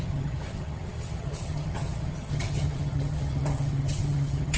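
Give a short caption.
Scattered light knocks and clicks of a person moving about a tiled room.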